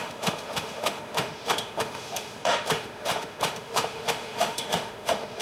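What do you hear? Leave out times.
Chef's knife chopping fresh dill on a cutting board.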